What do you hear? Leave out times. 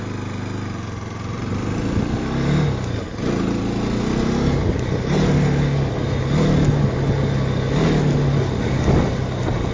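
Trasher 520 quad bike engine under way, its pitch climbing and dropping back again and again as it pulls along.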